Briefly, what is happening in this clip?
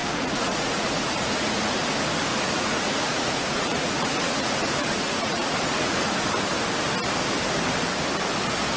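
Steady rush of a river pouring over a low stepped weir.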